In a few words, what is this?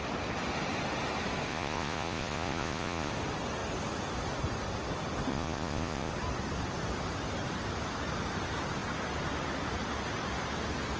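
ocean surf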